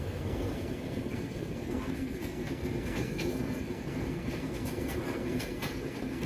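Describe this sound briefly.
Bangladesh Railway passenger coaches rolling past close by, a steady loud rumble of steel wheels on rail with a constant clickety-clack of the wheels crossing rail joints.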